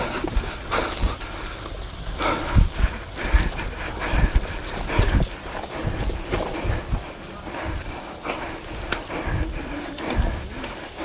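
Factor gravel bike riding over rough dirt singletrack, with irregular thumps and rattles as the tyres hit bumps and roots, over a steady rushing noise of tyres and wind on the microphone.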